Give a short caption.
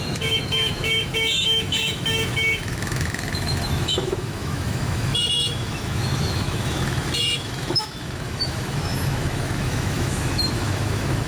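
Street traffic of motorbikes and small trucks running steadily, with horns tooting.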